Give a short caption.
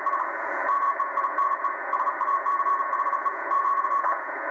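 Morse code on the 80-metre amateur band, received on a Tecsun PL880 shortwave radio in LSB mode: a strong keyed tone of about 1 kHz sending fast dots and dashes over steady band hiss.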